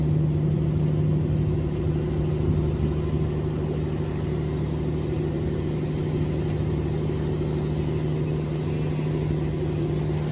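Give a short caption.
A fishing boat's engine running steadily underway, a constant low drone, with the rush of water along the hull.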